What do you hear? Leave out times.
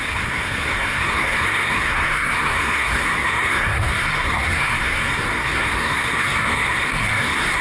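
Sea water washing and sloshing around a kayak in ocean swell, a steady hiss, with a few sharp knocks now and then.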